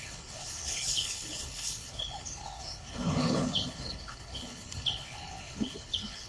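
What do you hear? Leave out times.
Scattered bird chirps and calls over faint outdoor background noise.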